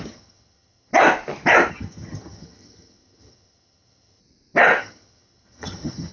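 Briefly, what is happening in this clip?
A dog barking at a balloon in runs of quick, sharp barks.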